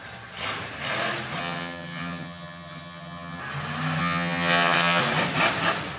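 Monster truck engine revving hard, its pitch rising and falling with the throttle, loudest about four and a half seconds in as the truck climbs a dirt mound.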